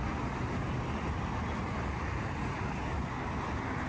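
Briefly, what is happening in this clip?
Steady road traffic noise, an even rush of passing cars with no single vehicle standing out.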